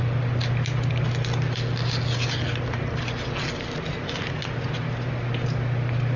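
Small plastic clicks and light rattles of a lemon pepper seasoning shaker being opened and handled over a plastic mixing bowl, over a steady low hum.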